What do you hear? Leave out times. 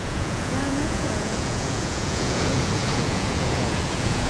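Steady rushing noise of Wailua Falls, water plunging into its pool, heard as an even hiss.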